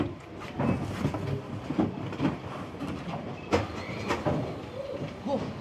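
Cardboard shipping box being unfolded and set up by hand on a packing table: scraping and flapping of the cardboard with several sharp knocks, over a steady low background rumble.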